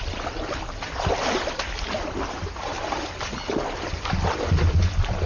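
An elephant walking through a waterlogged, muddy track, its feet squelching and splashing in the wet mud, with a few low thumps about four and a half seconds in.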